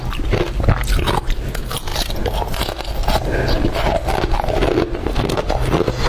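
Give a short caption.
Powdery freezer frost being broken off by fingers and bitten and chewed close to the microphone: a dense, unbroken run of crisp, crackly crunches.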